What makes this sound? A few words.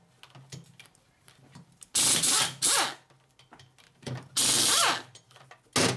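air ratchet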